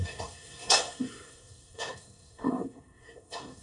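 A few light metal knocks and clinks, about five spread over the four seconds, as a pressure cooker is handled and its lid put on.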